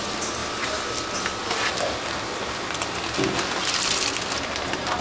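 Dried whole spices poured from a bag into a large stockpot of water, the grains pattering onto the surface like rain, thickest about four seconds in.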